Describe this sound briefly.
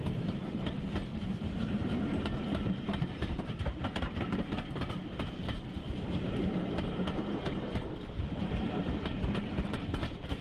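Model steam locomotive and its coaches running along the layout's track: a steady rumble with a fast, continuous clatter of wheels on rail.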